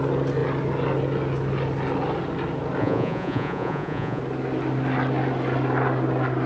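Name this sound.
engine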